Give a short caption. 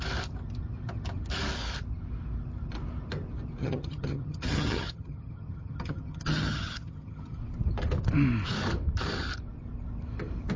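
Milwaukee impact driver running in about six short bursts, backing sheet-metal screws out of a rooftop unit's access panel.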